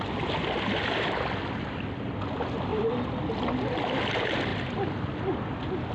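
Seawater lapping and sloshing close to the microphone, a steady watery wash, with faint distant voices.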